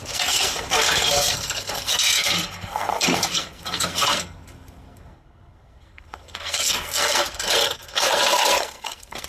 Sound effects > Objects / House appliances
Tool Sounds
Me putting my hans on some gardening tools.